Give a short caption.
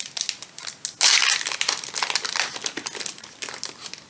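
Foil wrapper of a Pokémon Shining Fates booster pack crinkling and crackling as it is handled and torn open by hand.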